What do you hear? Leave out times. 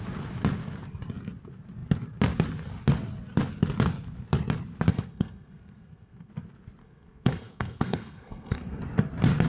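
Aerial firework shells bursting in rapid volleys: dozens of sharp bangs, overlapping at times.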